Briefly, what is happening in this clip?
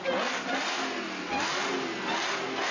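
A car engine revved again and again, its pitch climbing and falling with each rev.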